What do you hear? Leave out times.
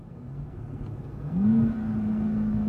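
Chevrolet Corvette C6's 6.2-litre LS3 V8 running.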